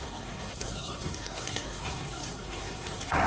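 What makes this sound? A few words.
frying pan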